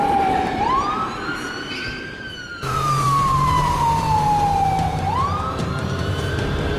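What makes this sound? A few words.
police siren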